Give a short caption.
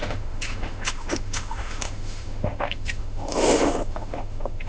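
Close-miked chewing and wet mouth sounds of someone eating saucy noodles with chopsticks: steady soft smacking and clicking, broken by about seven louder slurps.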